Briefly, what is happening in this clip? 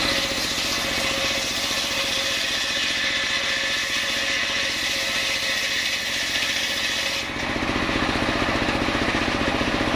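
Engine-driven homemade circular saw bench ripping a coconut-wood log.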